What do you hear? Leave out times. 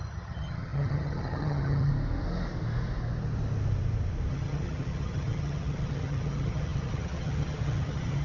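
Onboard sound of a motorcycle moving through slow city traffic: engine running.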